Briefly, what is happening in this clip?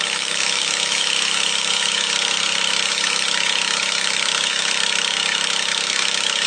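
Garden tractor engines running steadily between pulls, a loud, even engine note that does not rev up or die away.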